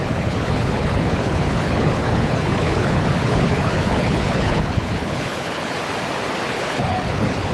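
Big ocean waves breaking: a steady rush of surf and whitewater, its deep rumble easing a little about two thirds of the way through.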